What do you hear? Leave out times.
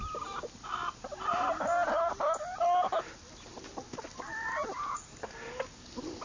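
A backyard flock of hens and roosters clucking and calling over one another.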